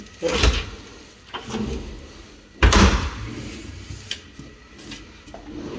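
A wide kitchen drawer on runners pulled open and pushed shut, giving sudden knocks about half a second in and a louder thump about three seconds in, with lighter knocks between.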